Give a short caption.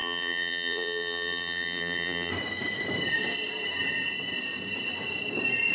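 Passenger train's steel wheels squealing against the rails, several high steady squeals that come and go and shift in pitch over the running rumble of the cars.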